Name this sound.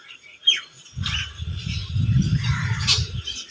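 birds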